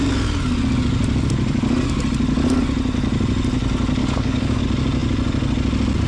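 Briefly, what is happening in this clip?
A vehicle's engine running steadily while driving over a rough off-road track, with occasional knocks and clatter from the bumps.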